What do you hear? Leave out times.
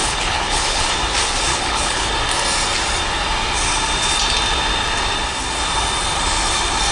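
Aerosol spray-paint can hissing in long passes, with several brief breaks between them, as yellow paint is sprayed onto plastic panels.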